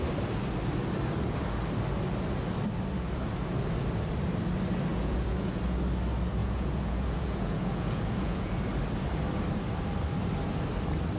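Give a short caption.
Water rushing down a raft-ride channel, heard from on board a round rubber raft riding it: a loud, steady rush.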